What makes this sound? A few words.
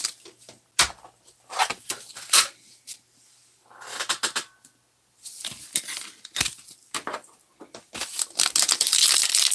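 pack wrapper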